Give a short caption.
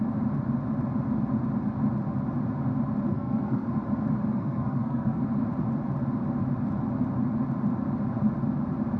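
Steady drone of a jet airliner's cabin in cruise: engine and rushing-air noise, heavy in the low hum, with faint steady tones above it.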